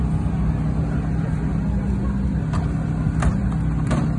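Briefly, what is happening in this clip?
Engine of a hydraulic rescue-tool power unit running steadily, driving the extrication tools.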